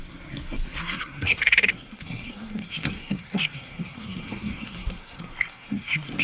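Collared finchbills feeding at persimmons: scattered short calls, the loudest about one and a half seconds in, over small clicks and rustles from the birds moving on the branches.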